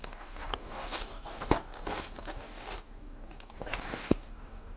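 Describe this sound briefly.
Plastic film and paper wrapping crinkling and tearing as a rolled canvas is unwrapped by hand, in a string of uneven rustles.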